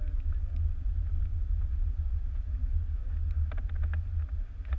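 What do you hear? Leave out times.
Jeep driving along a gravel mountain road: a steady low rumble of wind and road noise, with scattered small ticks of gravel.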